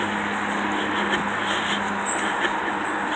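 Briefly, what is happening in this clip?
Outdoor neighbourhood ambience: a steady, high, pulsing insect trill over a low steady hum, with a few sharp clicks.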